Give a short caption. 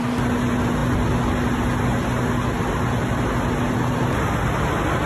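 A car running at low speed with steady mechanical noise.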